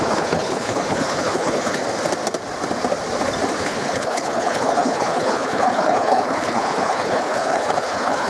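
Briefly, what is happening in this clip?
Miniature passenger train running along its track, heard from a riding car: a steady rumble and clatter of small wheels on the rails.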